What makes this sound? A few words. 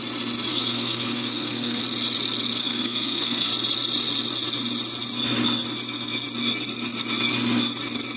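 bandsaw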